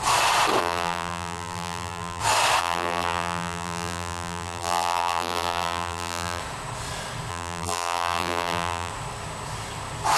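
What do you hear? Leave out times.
A person doing a dumbbell workout, with a short, sharp, noisy burst at each repetition.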